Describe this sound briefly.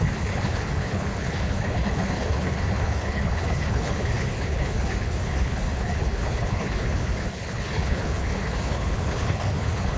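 Florida East Coast Railway freight train's hopper cars rolling past on steel wheels and rails: a loud, steady rumble.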